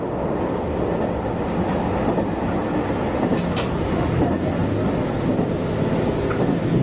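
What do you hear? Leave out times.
JR Kyushu YC1 series diesel-hybrid railcar running along the line, heard from behind the driver's cab, with wheels clicking over the rail joints.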